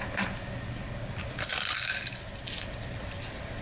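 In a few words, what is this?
chicken wing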